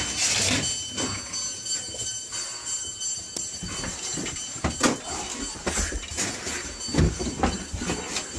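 Irregular knocks and thumps with rustling, from people moving and grappling close to the microphone, over a rumbling noise with a faint steady high-pitched tone.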